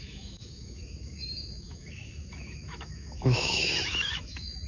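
Baitcasting reel being cranked to work a lure, with faint clicks. About three and a half seconds in comes a louder rasping sound lasting under a second.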